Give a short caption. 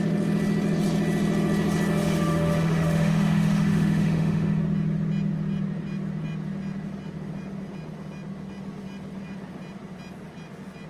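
Freight train of tank cars passing.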